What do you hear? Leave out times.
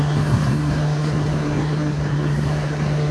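A motorboat engine running with a steady low hum that grows louder.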